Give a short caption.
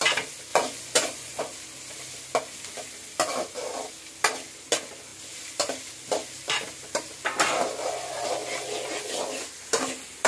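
A metal ladle scraping and knocking against a metal kadai as chopped onions are stirred and sautéed in oil.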